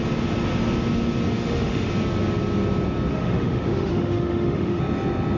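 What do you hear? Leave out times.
Interior of a CAF Class 331 electric multiple unit running along the line.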